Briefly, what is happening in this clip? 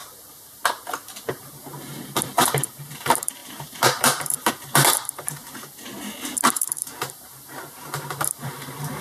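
Plastic clips of a Toshiba Satellite L655 laptop's top case clicking and snapping as the case is pried up by hand.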